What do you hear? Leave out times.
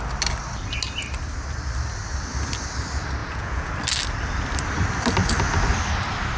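Small metallic clinks and jingles of fishing lures and treble hooks being handled, with a few sharp clicks, over a low steady rumble.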